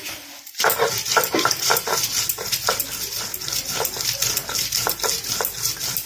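Ginger and garlic being ground on a shil-nora, a flat stone slab worked with a hand-held stone roller: repeated, irregular scraping and knocking of stone on stone, starting about half a second in.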